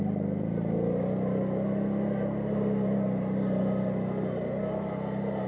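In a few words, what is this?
ATV engine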